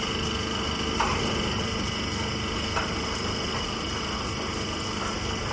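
Steady mechanical hum of a hydraulic straw baling line, with a few faint clicks.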